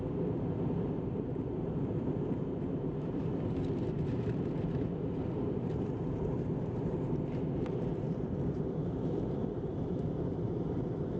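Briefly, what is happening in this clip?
Steady cabin noise inside an Airbus A320-214 in descent: the low, even rush of its CFM56 turbofan engines and the airflow over the fuselage, with a faint steady hum in it.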